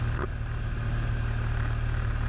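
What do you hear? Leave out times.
The engine and propeller of a 1948 Stinson single-engine plane in flight, a steady low drone heard inside the cabin.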